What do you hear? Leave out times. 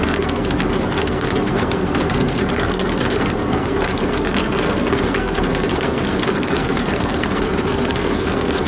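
Raindrops pattering on the windshield and body of a car, heard from inside with the windows closed: a steady patter of many small hits over a constant low hum.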